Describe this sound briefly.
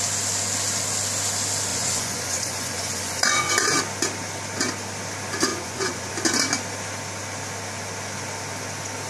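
Chopped onions sizzling in hot vegetable oil in a frying pan, stirred with a wooden spoon, with a few light scrapes and ticks.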